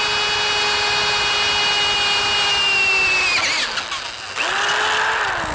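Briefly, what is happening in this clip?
Electric drill with a 1/4-inch carbide-tipped bit drilling holes in a steel circular saw blade held in a vise.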